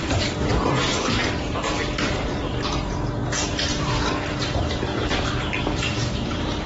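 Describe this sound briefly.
Wet squelching and smacking of bare hands mixing rice with fish curry on metal platters, with chewing and lip smacks as mouthfuls are eaten; many small irregular clicks over a faint steady hum.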